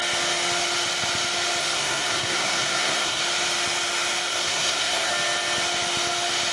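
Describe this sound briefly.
CNC router spindle running at constant speed as its bit carves a floral relief into wood: a steady whine over a constant hiss.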